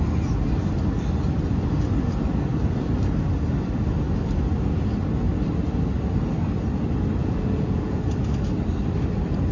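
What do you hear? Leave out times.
Airbus A319 cabin noise on short final approach, heard from a window seat beside the wing: a steady low rumble of the engines and rushing air.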